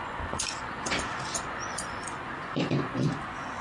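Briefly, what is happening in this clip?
Steel surgical instruments being handled on a silicone suture practice pad: scattered small sharp clicks.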